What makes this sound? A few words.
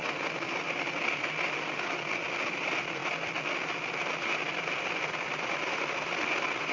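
diesel railcar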